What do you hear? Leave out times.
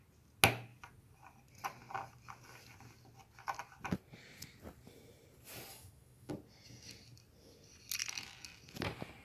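Plastic Lego bricks being handled and pressed together on a wooden table: scattered small clicks, taps and scrapes.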